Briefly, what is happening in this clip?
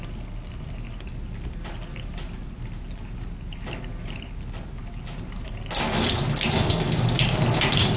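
Faucet running a thin stream of water into a sink, splashing and dripping.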